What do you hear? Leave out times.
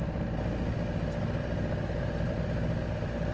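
The boat's outboard motor idling steadily, under a low rumble of wind on the microphone.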